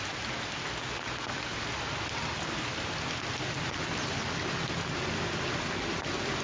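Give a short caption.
Steady rain falling, with frequent single drops landing close by as sharp taps at irregular intervals.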